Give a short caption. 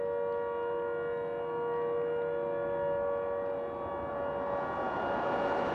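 Harland & Wolff shipyard siren sounding one long steady tone with many overtones.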